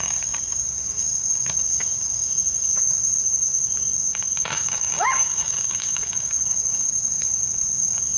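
Steady high-pitched chorus of forest insects, with a few sharp knocks scattered through it and one short rising call about five seconds in.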